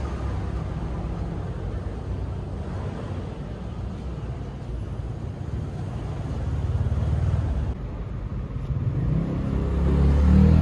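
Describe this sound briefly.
Street traffic: vehicle engines running steadily.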